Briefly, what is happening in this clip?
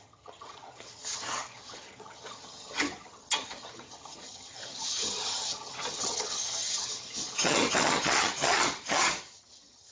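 Air impact wrench hammering loose the two 18 mm brake caliper bracket bolts at a front wheel hub.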